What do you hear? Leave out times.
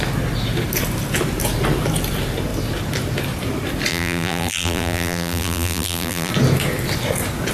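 Mouth sounds of a man eating rice mixed with fried leafy greens by hand: chewing with many scattered sharp smacks and clicks, a couple of them louder than the rest.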